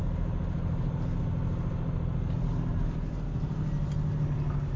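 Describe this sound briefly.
Semi truck's diesel engine running at a low, steady speed, heard from inside the cab as the truck moves slowly.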